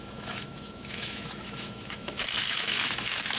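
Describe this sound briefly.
Parchment paper crinkling as it is rolled tightly around a log of sausage mixture by gloved hands.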